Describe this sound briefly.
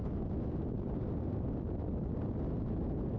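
Wind buffeting a camera's microphone mounted on the outside of a Cessna 177RG Cardinal's fuselage: a loud, steady, low rush of airflow as the plane lands and rolls out.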